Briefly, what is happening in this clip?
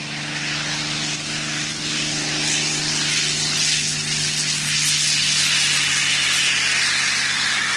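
Piston aero engines running steadily on the ground as the P-51 Mustang taxies, a Robinson helicopter's rotor turning nearby. After a sudden cut, the Mustang's Packard Merlin V-12 passes overhead in flight, its pitch falling as it goes by.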